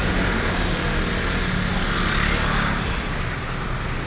Walking in the market area, Traffic Sound, Walking towards the north direction